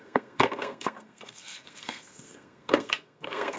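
Scotch Advanced Tape Glider adhesive tape gun run over a paper panel: a series of sharp clicks and knocks, with a stretch of hissing tape laying down in the middle and paper being handled.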